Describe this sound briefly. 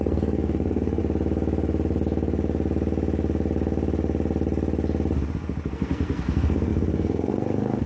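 Motorcycle engine idling through a DBS Thailand aftermarket slip-on exhaust, a deep, bassy note.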